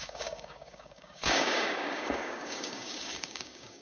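A single shotgun shot about one and a half seconds in, with a long echoing tail as it dies away. A much fainter knock follows about a second later.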